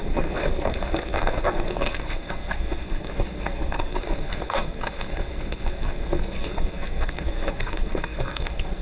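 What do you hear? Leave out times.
Close-miked chewing of spicy tteokbokki, chewy rice cakes in sauce, eaten with the mouth closed: soft wet smacks and squishes throughout.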